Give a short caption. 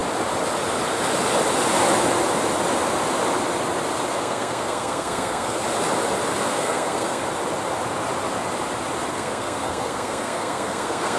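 Sea surf breaking and washing on a beach.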